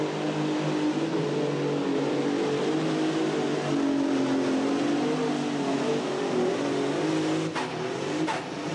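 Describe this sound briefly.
Krone Hulk II Supersports pulling tractor at full throttle under load during a pull.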